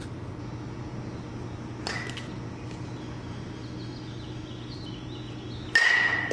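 Metal baseball bat hitting a pitched ball twice: a lighter hit about one and a half seconds in and a louder, solid one about five and a half seconds in. Each contact leaves a short ringing tone, and the second is followed by a soft thud.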